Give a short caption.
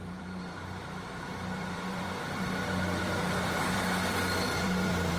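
Class 158 diesel multiple unit arriving at a platform, its underfloor diesel engines giving a steady low drone that grows louder as the train draws near.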